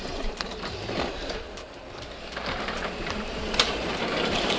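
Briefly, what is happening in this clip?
Razor Crazy Cart electric drift cart, running on its freshly installed replacement motor, driving over asphalt: a steady whirring and wheel noise with a few sharp clicks.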